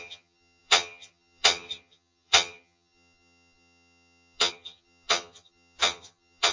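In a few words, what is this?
hammer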